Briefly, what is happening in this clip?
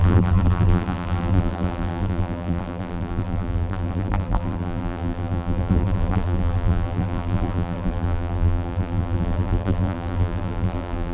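Chevrolet Silverado pickup truck driving slowly along a dirt trail, heard from a camera mounted on its body: a low rumble of engine and tyres on dirt, with wind on the microphone and a few small ticks.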